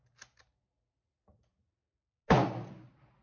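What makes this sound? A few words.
gunshot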